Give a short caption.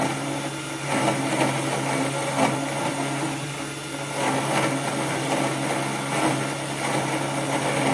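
Cheap 775 DC motor spindle belt-driving a 10 mm end mill through metal: a steady motor tone under harsh cutting noise that swells and eases as the cut is fed in by hand.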